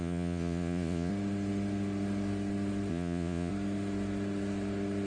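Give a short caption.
Electric pottery wheel's motor humming steadily at constant speed.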